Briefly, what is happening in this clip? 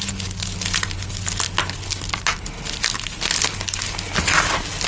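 Hands crushing and crumbling a glitter-coated block of green-dyed gym chalk: a steady stream of crunches and crackles, with louder snaps now and then as pieces break apart.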